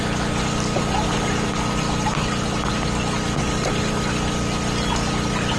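Steady hum and trickle of aquarium filters and pumps, with a few light clicks of a metal fork against a plastic tub of instant mashed potatoes as microworm culture is worked in.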